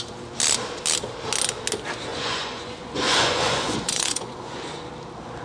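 Ratchet wrench clicking in short, uneven bursts as it tightens a rear brake caliper bolt, with a longer run of ratcheting about two and a half seconds in.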